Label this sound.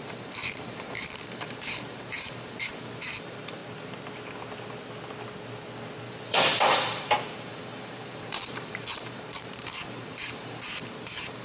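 ratchet wrench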